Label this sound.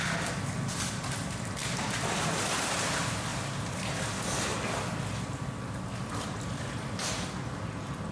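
water splashing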